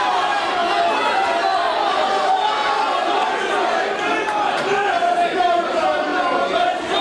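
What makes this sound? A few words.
crowd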